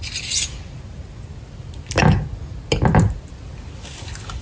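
Knife and fork cutting through a soft cheese omelette on a plate: faint squishing and scraping, with two louder scrapes of the cutlery against the plate a little past halfway.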